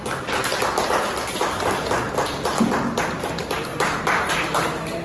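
Audience clapping: a scattered round of applause that thins out near the end.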